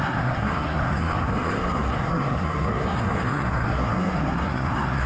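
Steady low outdoor rumble with no distinct events, the kind made by wind on the microphone or distant traffic.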